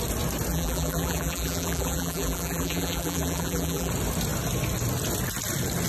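Water streaming and dripping from the many holes of PVC aquaponics towers into the trough below, a steady rain-like splashing. The owner thinks the holes are too big.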